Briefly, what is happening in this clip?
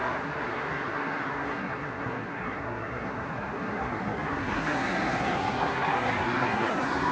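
Road traffic: cars passing one after another on a multi-lane road, each one's tyre and engine noise swelling up and fading away over a steady background hum.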